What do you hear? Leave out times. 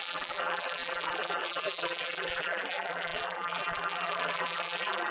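Speedway bikes racing: several 500cc single-cylinder methanol-fuelled speedway engines running hard together, their pitch swelling and falling again and again as the bikes pass round the track.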